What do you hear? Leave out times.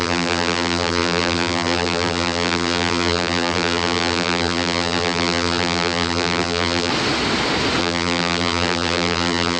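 Whitewater of a rocky mountain stream rushing over boulders: a loud, steady noise of water with no break.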